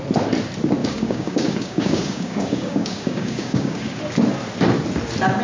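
Footsteps on a hard floor, irregular knocks about twice a second, over a low murmur of voices in a hall. A voice begins near the end.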